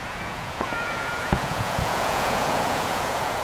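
Starmine fireworks: sharp booms of shells launching and bursting, the loudest just after the start and two more a little before and after one and a half seconds in, over a rush of surf that swells in the second half.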